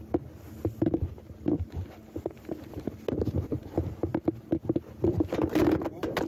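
Handling noise on a phone's microphone as the phone is moved about: irregular knocks, thuds and muffled rubbing, loudest about five and a half seconds in.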